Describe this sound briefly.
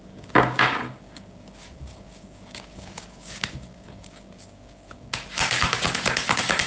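A deck of tarot cards being shuffled.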